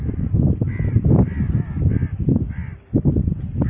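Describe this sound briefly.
Crows cawing over and over, many harsh calls overlapping with hardly a pause. These are typical of adult crows alarm-calling over a fledgling on the ground.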